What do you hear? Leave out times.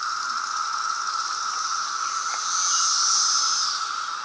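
A chorus of periodical cicadas: one steady, unbroken drone, with an irregular, fluttering higher sound over it.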